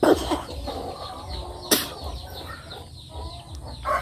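Chickens clucking, with a sharp click about two seconds in. Near the end a rooster starts to crow loudly.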